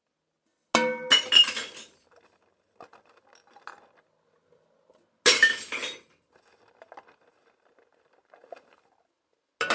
parking place at super market.
stafsäter recordings.
recorded july, 2008.